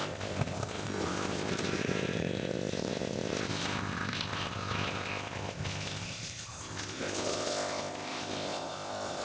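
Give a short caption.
Vintage scramble motorcycles racing: engines revving hard, their note repeatedly rising and falling as riders open and shut the throttle, with more than one bike heard at once.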